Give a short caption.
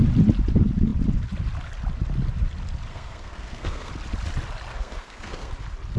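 Small waves lapping and splashing against a rocky lakeshore.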